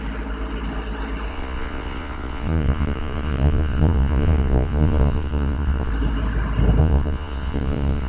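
Diesel engine of a mobile crane running steadily with a low hum, swelling into a louder, rougher low rumble from about two and a half seconds in until near the end.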